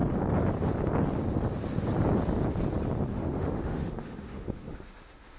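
Wind rushing over the microphone of a camera carried by a skier going fast downhill, with skis scraping over the packed snow; loud for about five seconds, then dropping off near the end.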